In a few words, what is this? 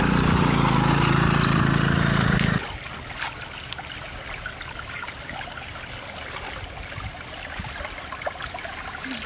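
water trickle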